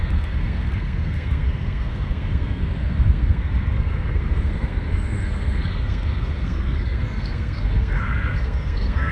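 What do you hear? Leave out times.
Steady low outdoor rumble.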